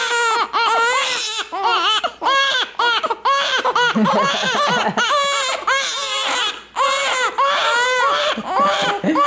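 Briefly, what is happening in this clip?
Two newborn babies crying together, loud overlapping cries that rise and fall in pitch, broken by short gasps for breath: hunger crying.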